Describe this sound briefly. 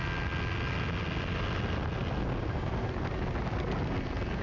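Heavy wind rush on the bike-mounted camera over the 2020 Kawasaki Ninja 400's parallel-twin engine running hard at race speed, its pitch rising and falling as the rider works through the corners.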